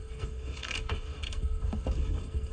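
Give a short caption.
Plastic rear pillar trim panel of a Volkswagen Passat wagon being pushed and knocked by hand against its retaining clips: a few irregular knocks and rattles, with a short rustle of the carpeted panel. The panel is not snapping into place.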